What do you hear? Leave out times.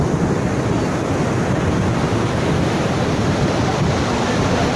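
Ocean surf breaking on a beach in a steady wash, with wind buffeting the microphone.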